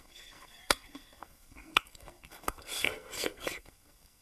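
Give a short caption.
Chewing and crunching raw green mango slices dipped in salt and king chilli, with several sharp clicks and some breathy noise in between.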